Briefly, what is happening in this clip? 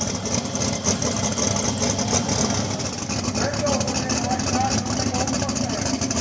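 Boosted small-block drag race car engines idling and revving on the track, with rising and falling revs.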